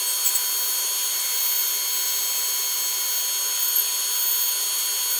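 Band saw cutting through a block of yew wood: a steady hiss with several fixed high whining tones over it.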